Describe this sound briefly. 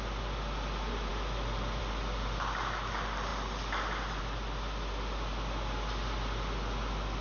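Table tennis ball pinging off bats and the table during a rally, over a loud, steady low hum.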